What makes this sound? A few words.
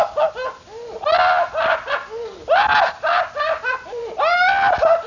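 voice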